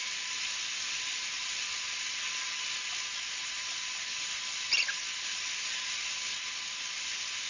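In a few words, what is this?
hiss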